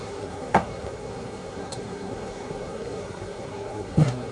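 Steady mechanical hum of a running kitchen appliance, with two short sharp knocks of utensils against the pans, one about a second in and one near the end.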